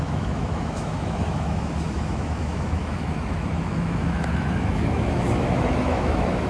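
Steady city road-traffic noise, a low continuous rumble of passing cars that swells slightly past the middle.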